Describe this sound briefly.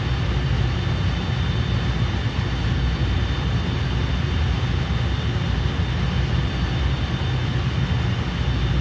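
A steady low rumble slowly grows louder.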